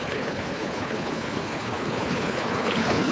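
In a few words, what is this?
level crossing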